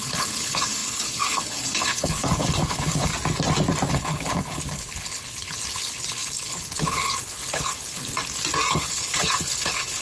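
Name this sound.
stirring food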